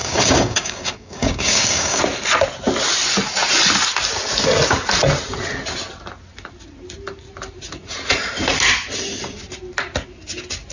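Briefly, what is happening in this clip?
A sheet of paper being handled and folded, rustling and crinkling in uneven bursts as the creases are pressed down.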